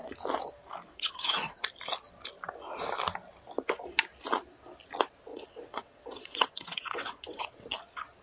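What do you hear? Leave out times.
A person biting and chewing crunchy fast food, with a steady run of crunches, wet mouth clicks and smacks.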